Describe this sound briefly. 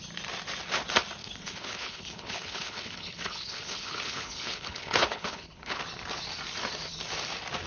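Plastic courier mailer bag crinkling and rustling as it is handled and cut open with a utility knife. A few sharp snaps stand out.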